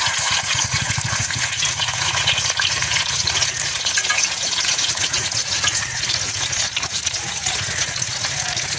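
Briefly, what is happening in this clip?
Pumpkin-leaf-wrapped egg fritters sizzling in hot oil in a kadai, a steady crackly frying hiss, with the scrape and clink of a metal spatula as they are turned.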